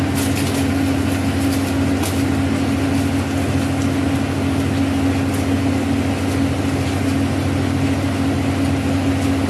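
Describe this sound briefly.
A steady low mechanical hum at one constant pitch, with scattered faint clicks and ticks.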